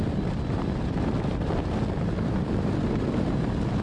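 Steady rush of airflow buffeting the microphone of a camera mounted on a hang glider in flight.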